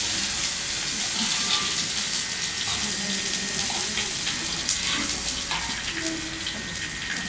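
Onions sizzling steadily as they sauté in hot oil in a steel wok, stirred with a metal spatula that scrapes now and then. They are being fried until fragrant and dry.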